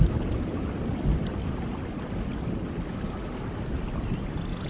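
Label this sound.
ambience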